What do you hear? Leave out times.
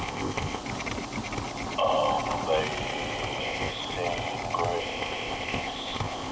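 Wind-up horn gramophone playing a record: surface crackle and needle ticks.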